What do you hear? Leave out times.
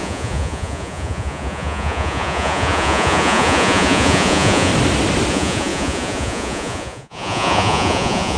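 Black Sea surf breaking and washing up a pebble beach.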